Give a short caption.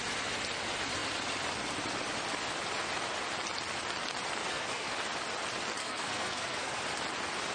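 Heavy monsoon rain falling hard and steadily, a dense even hiss with no let-up.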